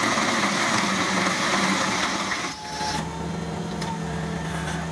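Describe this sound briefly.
Compact track loader engine running hard while its hydraulic Centerline HS-57 manhole cutter spins its drum into asphalt around a manhole: a steady, harsh machine din.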